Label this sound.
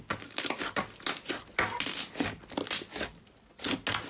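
slime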